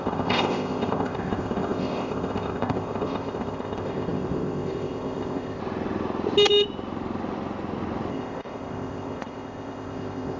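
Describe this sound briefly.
Motorcycle running steadily.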